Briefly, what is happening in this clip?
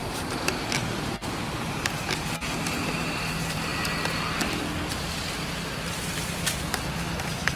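Road traffic with a motor scooter's engine humming past, over a steady hiss and scattered sharp clicks.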